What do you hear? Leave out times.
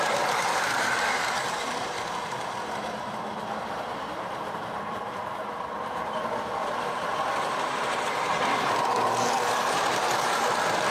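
Lionel Liberty Special toy train running on tubular metal track: its electric motor hums and its wheels rattle over the rails.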